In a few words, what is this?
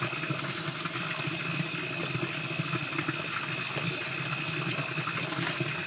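water, insects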